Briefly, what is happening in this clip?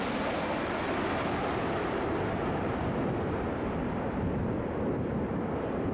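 Boeing 787-9 airliner on final approach.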